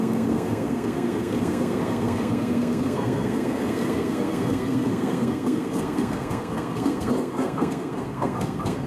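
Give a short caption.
JR 115 series electric train departing: a steady running rumble with a faint rising motor whine as it picks up speed.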